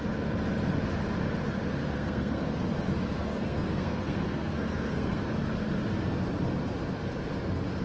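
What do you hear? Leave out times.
Steady engine and road noise heard from inside a moving car.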